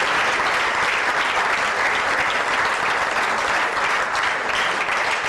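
Loud, steady audience applause.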